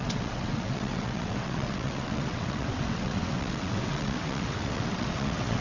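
Steady rushing of a mountain river flowing beside the path.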